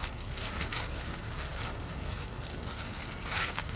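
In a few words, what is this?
leaf rustling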